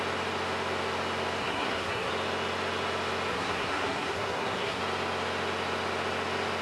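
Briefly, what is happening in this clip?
Steady drone of an idling diesel train engine.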